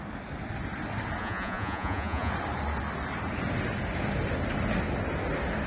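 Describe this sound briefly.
City bus passing close by on a wet cobbled street.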